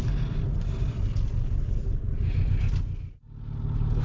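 VW Golf Mk5 GTI's BWA 2.0-litre turbo four-cylinder engine running while the car is driven, a steady low rumble; the engine has no compression in one cylinder and shakes badly. The sound briefly dips away about three seconds in.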